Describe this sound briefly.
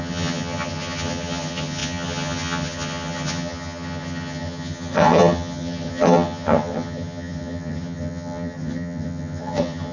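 Beaten egg sizzling softly in a nonstick frying pan as the omelette sets, with a few sharp knocks and scrapes.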